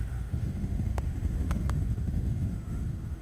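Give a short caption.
Radio-controlled model helicopter flying, its rotor and motor whine sliding up and down in pitch as it circles, with gusty wind rumbling on the microphone.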